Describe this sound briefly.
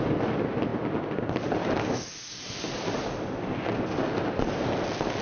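Citywide New Year's Eve fireworks: a constant crackle of many overlapping bangs and firecrackers. A few short rocket whistles sound.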